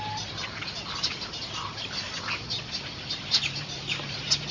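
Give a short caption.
Egrets calling in a nesting colony.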